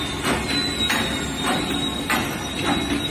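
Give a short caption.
Automatic four-row wet wipe packaging machine running.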